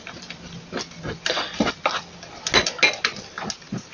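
Metal spoon scraping and clinking irregularly against a glass bowl as a thick, sticky corn-starch and PVA-glue paste is stirred and worked to break up its lumps.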